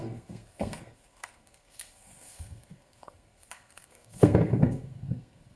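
Handling sounds of pens and markers on a tabletop: short knocks and rustles as they are picked up and set down, with faint scratching of writing on paper. The loudest cluster of knocks and rustling comes about four seconds in.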